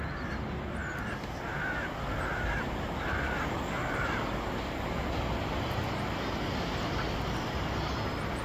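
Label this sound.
crow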